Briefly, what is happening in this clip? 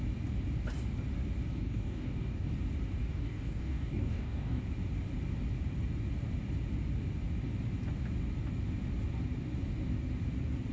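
Cabin noise inside an Airbus A320neo airliner in flight on descent: a steady rumble of engines and airflow, with a few faint high steady tones above it.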